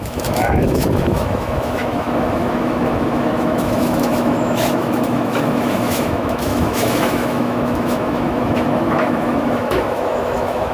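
Traeger pellet grill running with a steady hum while the lid is opened, a wire rack is set onto the grill grates and the lid is shut, with scattered metallic clicks and knocks.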